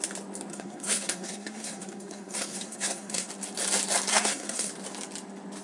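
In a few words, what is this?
card pack wrapper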